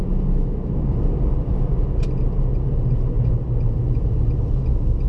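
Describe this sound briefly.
Nissan Fairlady Z (Z33) 3.5-litre VQ35DE V6 with an aftermarket HKS SSM muffler, running at low, steady revs while driving, heard from inside the cabin as a steady low drone with road rumble.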